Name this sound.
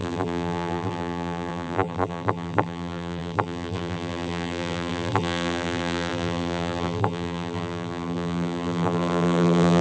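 knife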